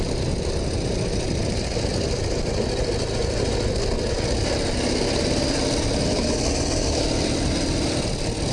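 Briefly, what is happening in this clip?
Ural Turist motorcycle's flat-twin engine running steadily while riding along a dirt track.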